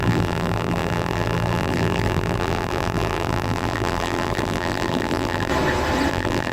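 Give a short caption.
Creality Ender 3D printer running a print: its motors whir in shifting tones as the print head moves, over the steady hum of its fans.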